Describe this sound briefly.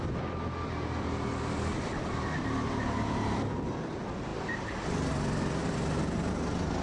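Indoor go-kart driven hard around a track: a continuous engine note that climbs in pitch along the straights and drops back over and over as it brakes for the corners.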